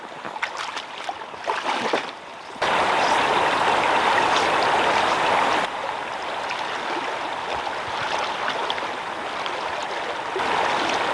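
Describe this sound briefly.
Rushing water of a river rapid: a steady, even rush that steps abruptly louder and quieter several times.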